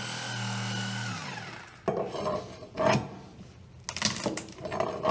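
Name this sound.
reciprocating saw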